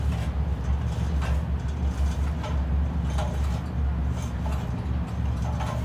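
Boots stepping down the rungs of an aluminum extension ladder: a series of light metallic knocks, some with a short ring, over a steady low rumble.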